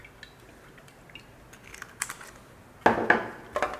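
A few faint light clicks, then about three seconds in a hand starts rubbing olive oil over the bottom of an aluminium baking pan: a louder scraping, rubbing sound with small knocks of the pan.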